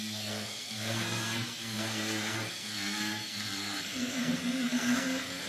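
Jeweller's rotary tool running a small ball burr into a silver bar, its motor pitch stepping up and down as the speed changes. It runs highest about two-thirds of the way through.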